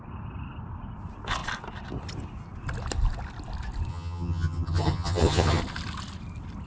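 A hooked crappie splashing at the water's surface as it is reeled in and swung out of the water, a run of irregular splashes that is loudest in the middle.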